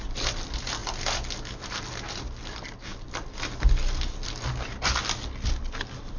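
Foil trading-card pack being torn open and its wrapper crinkled by hand as the cards are pulled out, in irregular crackling bursts, loudest near the start and again about four and a half seconds in.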